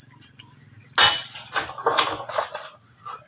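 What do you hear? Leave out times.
Insects drone steadily at a high pitch.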